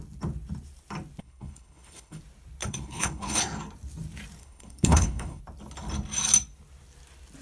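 Tubular shower valve socket wrench unscrewing a brass shower valve stem from the wall manifold: a run of small metal clicks and scraping, with a few louder scrapes and clatters about two and a half, four and a half and six seconds in.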